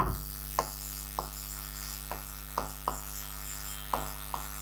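Pen tip tapping on an interactive whiteboard screen while a word is written: about ten light, irregular taps over a steady mains hum.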